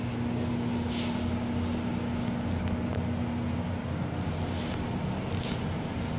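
A steady low mechanical hum with a few low tones over an even hiss, broken by several brief soft swishes and one short click about halfway through.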